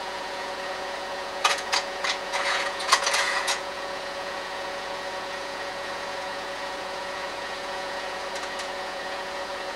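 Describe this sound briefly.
Slide projector running with a steady fan-motor hum. Several short runs of clicks and clunks come from its slide-change mechanism.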